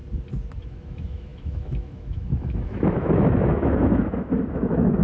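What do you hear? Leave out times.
Thunder: a low rumble.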